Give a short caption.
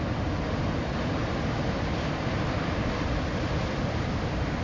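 Ocean surf breaking and washing steadily, with wind blowing across the microphone.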